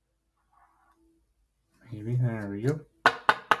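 A brief, unworded murmur from a man, then four quick, sharp knocks of a rigid plastic card top loader tapped against the table.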